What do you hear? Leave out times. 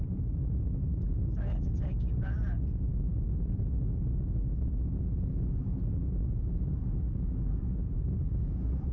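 Car driving along a street, heard from inside the cabin: a loud, steady low rumble of road and engine noise.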